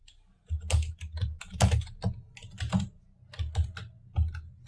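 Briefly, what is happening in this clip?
Computer keyboard typing.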